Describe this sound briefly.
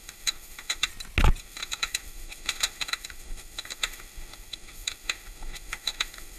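Open-end wrench working a wheel nut on a 50cc mini dirt bike: irregular light metal clicks and ticks as the wrench is turned and repositioned.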